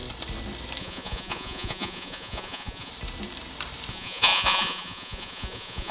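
Salt cod frying in oil in a skillet, with a steady sizzle and scattered small pops. About four and a half seconds in comes one brief, louder burst of noise.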